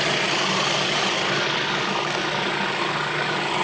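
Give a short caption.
Food processor running steadily, its motor blending a thick edamame hummus.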